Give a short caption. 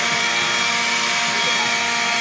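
Ryobi leaf blower running steadily, a loud rush of air with a steady whine from its fan.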